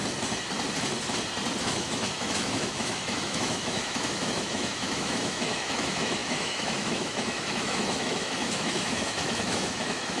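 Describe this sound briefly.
Super Green Shuttle Liner container freight train passing at speed, its wheels clattering over the rail joints.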